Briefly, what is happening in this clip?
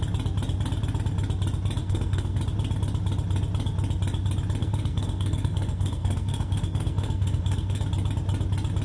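2018 Harley-Davidson Sportster Iron 883's air-cooled V-twin idling steadily through Cobra Speedster Short exhaust pipes, on an ECU tune set to a low 800 rpm idle.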